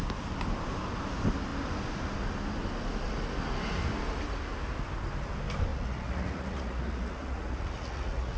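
Steady low rumbling outdoor noise: wind buffeting the body-worn camera's microphone, mixed with street traffic, with a few faint clicks.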